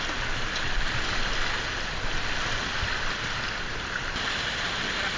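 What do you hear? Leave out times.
River rapids rushing and churning, a steady hiss of white water heard close up from a kayak running them.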